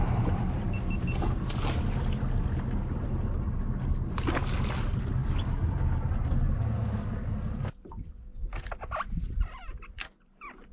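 Steady low rumble of a boat at sea, drifting with its outboard and the open air around it. About seven and a half seconds in it drops abruptly to a quieter stretch with a few short clicks.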